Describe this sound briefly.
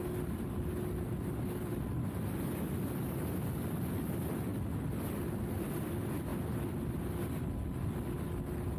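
Steady wind rush on an onboard microphone mixed with the drone of a small twin electric-motor RC plane's propellers in flight, the motor pitch shifting slightly a few times as the throttle changes.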